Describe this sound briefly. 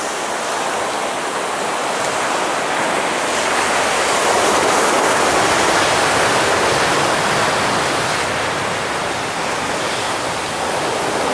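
Surf and wind buffeting the microphone.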